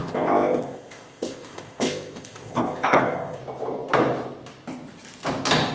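Irregular wooden knocks and scrapes, roughly one a second, from the long wooden lever and beam of a hand-worked screw olive press being hauled round and refitted.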